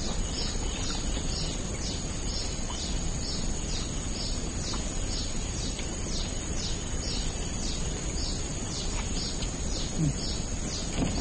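Outdoor swamp ambience: a steady high insect drone, with a bird calling in short repeated notes about twice a second and a few quicker chirps near the end.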